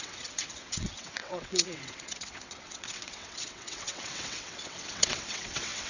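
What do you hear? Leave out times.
People pushing on foot through dense undergrowth: leaves and branches rustling and brushing against clothing, with frequent sharp snaps and crackles of twigs.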